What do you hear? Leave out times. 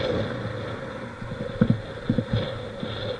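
Mountain bike ridden over rough ground: a few sharp knocks and rattles.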